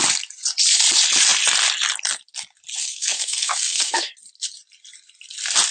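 Clear plastic shrink wrap being torn and crumpled off a cardboard board game box, in irregular crackling bursts, with a pause about four and a half seconds in and a short knock near the end.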